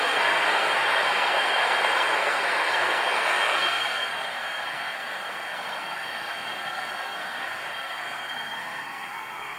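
Shortwave receiver's speaker hissing with band noise on the 8310 kHz sideband channel between amateur transmissions, with a steady high whistle over it. The hiss drops in level about three and a half seconds in.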